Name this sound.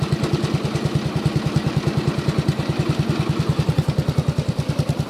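riding mower engine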